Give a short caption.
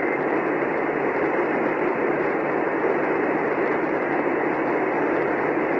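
AM radio reception with no programme audible, just a steady hiss of static.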